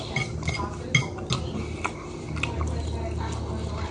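Metal knife and fork clinking and scraping against a ceramic plate while cutting roast chicken: a scatter of small, irregular clicks.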